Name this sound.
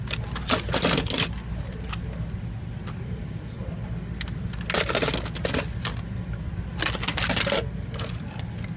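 plastic toys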